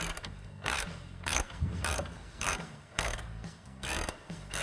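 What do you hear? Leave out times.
Hand ratchet turning a 10 mm socket to loosen bolts.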